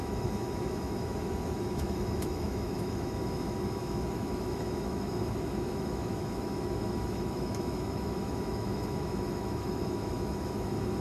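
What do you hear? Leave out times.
Cabin noise of an Airbus A220-300 taxiing: a steady low rumble from the engines at idle, with a few faint steady high tones above it.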